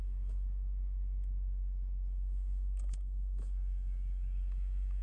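BMW X5 V8 engine idling, heard inside the cabin as a steady low rumble, with a few sharp clicks from the dashboard navigation control knob and buttons being pressed, the loudest about three seconds in.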